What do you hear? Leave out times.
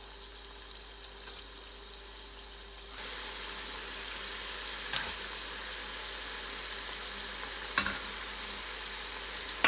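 Breaded potato-and-cheese balls deep-frying in a small saucepan of hot oil.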